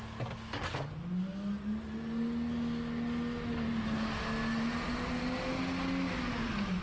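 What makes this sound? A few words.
garbage truck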